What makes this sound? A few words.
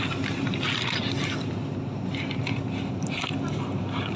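plastic packaging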